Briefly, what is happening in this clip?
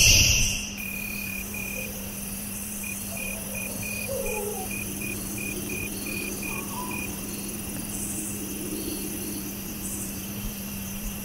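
Insects chirping.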